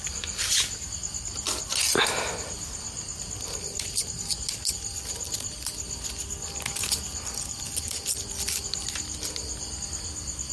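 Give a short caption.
Steady high-pitched chirring of night insects such as crickets.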